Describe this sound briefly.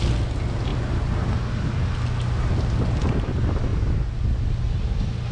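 Steady wind rushing and buffeting over a camera microphone while hanging from a parasail in flight, a low, even rumble.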